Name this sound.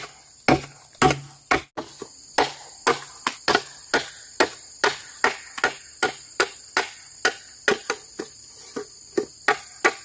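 chopping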